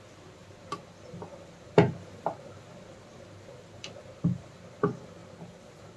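About half a dozen sharp wooden knocks and taps, the loudest a little over one and a half seconds in, as a wooden rolling pin is handled and set down on a wooden rolling board while rolling out puri dough.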